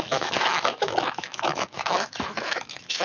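Inflated latex 260 twisting balloons rubbing and scraping against each other and the hands as a small bubble is twisted into the black balloon, a dense run of irregular rubbing noises.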